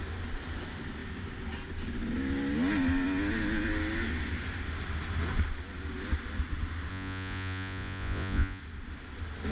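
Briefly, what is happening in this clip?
Dirt bike engine revving hard and rising in pitch again and again as it accelerates and shifts through the gears, easing off between pulls. Heavy wind buffeting on the helmet-mounted microphone rumbles underneath.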